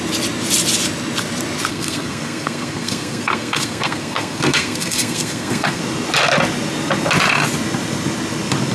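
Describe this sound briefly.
Kitchen work sounds: scattered clicks and knocks of utensils and containers being handled.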